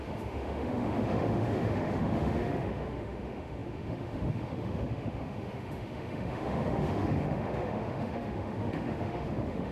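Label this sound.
train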